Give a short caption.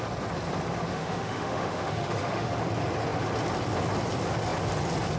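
Automatic gantry car wash heard from inside the car.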